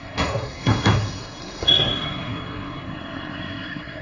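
A few faint, soft knocks and bumps in the first two seconds, the last with a brief high tone, then faint steady room noise.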